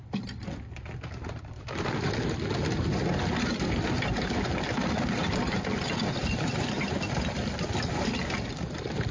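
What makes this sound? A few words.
charcoal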